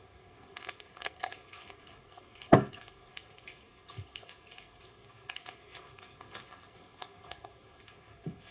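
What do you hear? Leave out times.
Plastic snack-bar wrappers crinkling and crackling as they are handled and cut open with scissors, in scattered short clicks.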